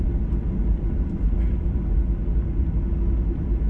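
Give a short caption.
Cabin noise of a jet airliner moving slowly on the ground: a steady low rumble from the engines and rolling airframe, with a faint steady hum above it.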